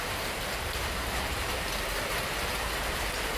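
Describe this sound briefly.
Steady hiss of rain falling.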